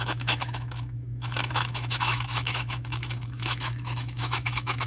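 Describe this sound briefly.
Waxed paper crinkling and crackling as it is handled and pressed down onto a paper napkin.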